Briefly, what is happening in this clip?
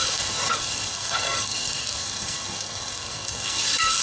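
Sliced onions sizzling in hot oil in a steel pot while a metal slotted spoon stirs them. The spoon clinks against the pot several times, each clink ringing briefly.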